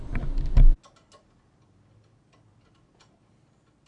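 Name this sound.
wrench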